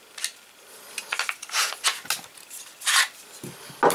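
Handling noise from a pistol being gripped and shifted in the hands: several short scrapes and rubs, with a sharper knock about four seconds in.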